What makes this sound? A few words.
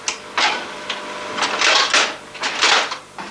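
clunks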